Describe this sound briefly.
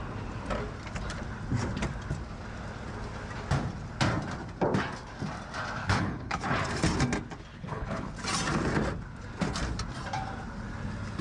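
Scrap sheet-metal appliances and panels being dragged across a steel pickup bed and tossed out: repeated metal clanks, bangs and scrapes at irregular intervals, over a steady low engine rumble.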